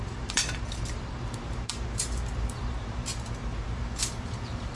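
Small wood fire of feather sticks crackling, with irregular sharp pops, over a steady low rumble.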